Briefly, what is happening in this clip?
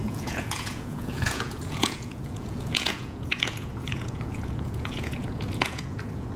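Siberian husky chewing a raw chicken foot.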